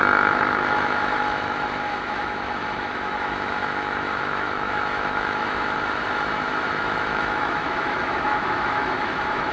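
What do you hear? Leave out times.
Motorcycle engine running steadily while riding along a road.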